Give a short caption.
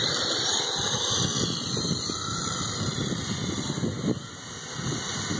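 Radio-controlled drift car driving and sliding on asphalt, under a steady rushing noise with uneven low rumble from wind buffeting the microphone.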